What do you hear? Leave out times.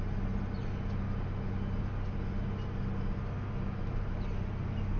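Tractor engine running steadily with a round baler in tow.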